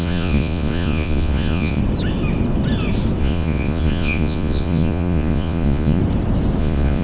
Soundscapes > Nature
birds by the bay - los osos - 01.02.24
Birds chatter and flutter. Los Osos, California Recorded with Zoom H6 xy mic or ms I don't remember which